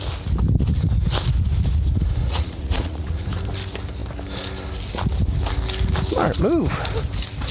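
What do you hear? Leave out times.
Footsteps of a person and dogs crunching through dry leaf litter and twigs on a woodland trail, over a steady low rumble of wind and handling on the microphone.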